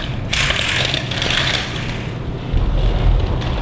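A sliding glass patio door being opened, with a grating, rattling roll along its track about half a second in that lasts over a second, followed by a low rumble near the end.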